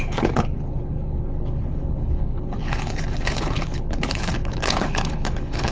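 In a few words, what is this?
wipes pack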